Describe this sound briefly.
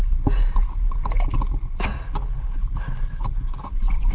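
Water sloshing and gurgling around a small boat, with scrapes and knocks close to the microphone over a steady low hum.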